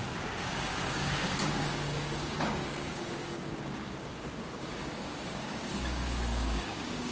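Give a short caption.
Heavy diesel semi-truck engines running and pulling by.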